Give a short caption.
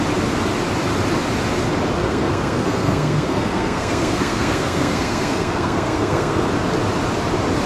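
Small creek's water rushing steadily over rocks, an even hiss that does not let up.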